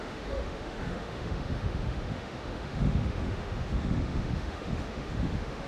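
Wind buffeting the microphone in uneven gusts, strongest about two and a half to four and a half seconds in, over a steady rushing of water from a large waterfall.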